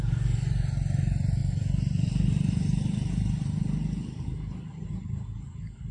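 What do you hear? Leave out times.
A motor vehicle passing by off-screen.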